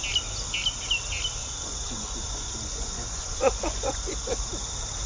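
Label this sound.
bird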